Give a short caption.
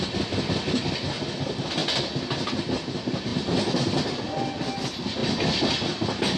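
Wheels of a moving LHB passenger coach rolling over the track, heard from aboard the train: a steady, fast clickety-clack.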